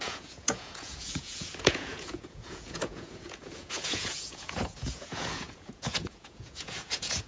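Paper and card being handled at a desk: an irregular run of rustles and swishes with several sharp clicks and taps.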